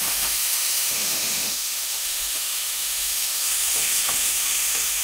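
Steady frying sizzle from two cast-iron pans: a piece of beef round steak searing in butter and olive oil, and sliced onions frying in the other. A wooden spatula stirs the onions now and then.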